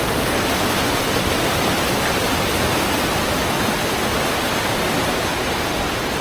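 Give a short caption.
Fast river rapids rushing and churning over boulders: a loud, steady rush of water.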